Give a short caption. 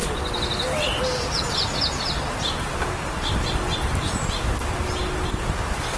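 Small songbirds chirping now and then.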